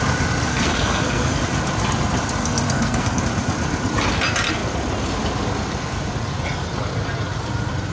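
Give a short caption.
An engine idling steadily.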